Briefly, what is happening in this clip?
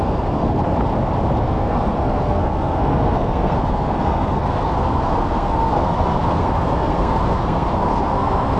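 Steady rush of wind and road noise from a car driving, picked up on a hood-mounted GoPro 10, with no changes or distinct events.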